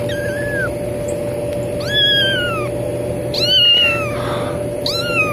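Very young kittens meowing: four thin, high calls, each rising then falling in pitch, the first faint and the loudest about three and a half seconds in.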